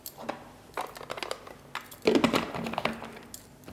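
Light clicks and knocks of hard plastic as the lid of a Tupperware Extra Chef chopper is picked up and fitted onto its bowl, with a busier run of clatter about two seconds in.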